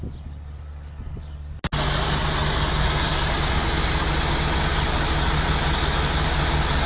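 A truck engine running with a low, steady hum; about one and a half seconds in, a sudden cut brings a truck idling loud and close, its rumble overlaid with a steady hiss.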